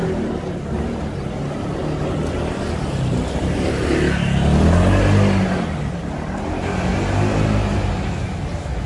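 A motor vehicle's engine passing close by, swelling to its loudest about four and a half seconds in and then fading.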